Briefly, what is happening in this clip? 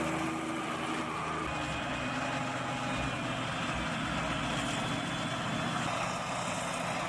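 Claas Jaguar 950 forage harvester chopping maize, its engine and chopping gear running steadily under load, with the engines of the tractors hauling forage wagons alongside. The tone of the low hum shifts abruptly a few times.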